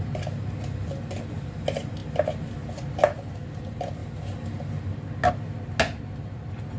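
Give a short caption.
A metal spoon clinking against a plastic food-processor bowl and a peanut butter jar as peanut butter is scooped in and scraped off. About a dozen sharp clicks are scattered over a steady low hum.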